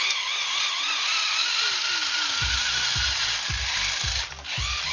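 Air Hogs Smash Bots remote-control battle robots whirring as their small electric motors spin the weapon arms, with a wavering whine and gear clatter.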